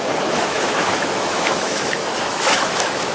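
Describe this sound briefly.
Sea surf surging and breaking against rock cliffs, a steady rushing wash of water with sharp splashes standing out now and then.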